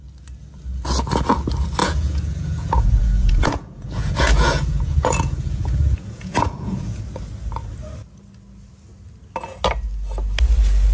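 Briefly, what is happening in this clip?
Heavy cleaver chopping raw chicken feet on a thick wooden chopping block.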